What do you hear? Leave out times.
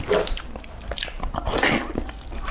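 Close-miked eating of braised pork knuckle.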